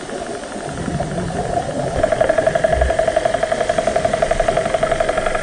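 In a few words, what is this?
engine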